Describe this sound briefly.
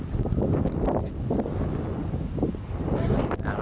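Wind buffeting the microphone, a steady low rumble throughout.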